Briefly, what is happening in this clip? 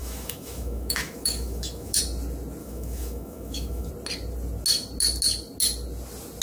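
Metal spoon clinking and scraping against ceramic as salted shrimp are spooned from a small bowl into beaten egg.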